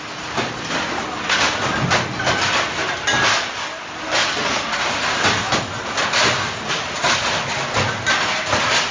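Stainless steel thali plates clattering and clanging against one another and against large metal tubs as they are washed, a dense, irregular run of metallic clanks.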